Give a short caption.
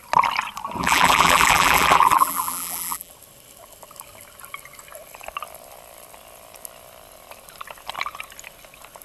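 A scuba diver breathing through a regulator underwater.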